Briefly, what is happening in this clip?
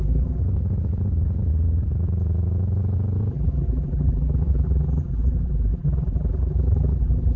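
Kawasaki Ninja 650's parallel-twin engine through an Arrow aftermarket exhaust.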